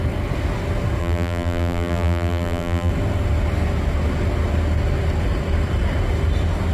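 Steady low rumble of distant ambience, heavy in the bass, with a faint steady hum above it.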